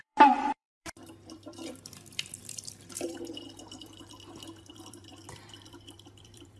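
A cat meows once, a loud call that rises and then falls. After a short gap a thin stream of water runs steadily from a tap into a plastic bottle, faint over a low steady hum.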